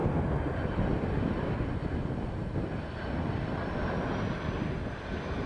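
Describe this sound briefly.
Engines of a Boeing 757-300 (Rolls-Royce RB211s) on final approach to land: a steady jet rumble with a faint high whine on top, getting slowly quieter.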